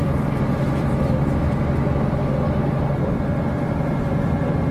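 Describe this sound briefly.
MAN NG 262 articulated bus running steadily, its engine and drivetrain giving a constant whine that drifts only slightly in pitch over a low drone.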